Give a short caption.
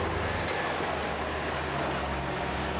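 Off-road 4x4 truck engine running at low revs over a steady rushing hiss.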